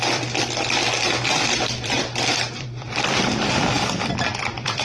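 Takis rolled tortilla chips poured from a crinkly snack bag into a glass bowl: an irregular rattle of hard chips tumbling onto glass, with the bag crinkling.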